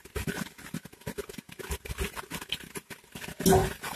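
Cooking oil poured from a steel jug into a pressure cooker of cooked minced beef, with faint irregular crackling and ticking. Near the end, one louder knock as the jug is set down.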